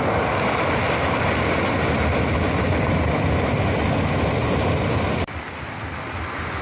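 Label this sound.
ocean waves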